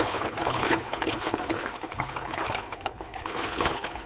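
Small gravel pouring out of a plastic bag onto the glass bottom of an empty aquarium: a fast, irregular patter of small stones, with the plastic bag crinkling.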